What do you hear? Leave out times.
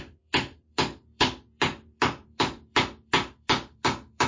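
Wooden mallet driving a carved wooden wedge into the top of an axe handle to spread it tight in the axe head's eye.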